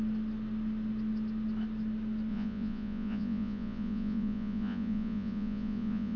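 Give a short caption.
A steady low hum, with faint, scattered small clicks and scrapes of a sculpting tool working oil-based modelling clay.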